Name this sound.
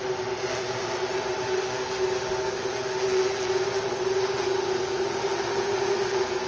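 drone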